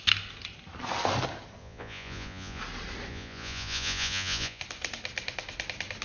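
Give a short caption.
Snap-off utility knife blade drawn through thick leather on a plastic cutting board.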